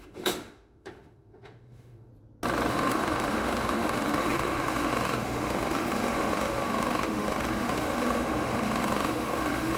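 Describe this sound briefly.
A few short knocks of metal being handled.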